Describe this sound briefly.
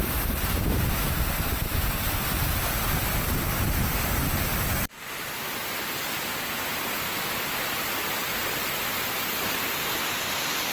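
River rapids rushing over rocks and boulders, a steady loud rush of whitewater.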